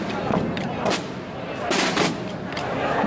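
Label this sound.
drum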